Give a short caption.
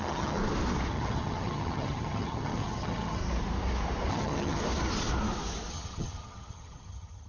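An electric commuter train runs into the station, its wheels squealing in thin high tones over the rumble.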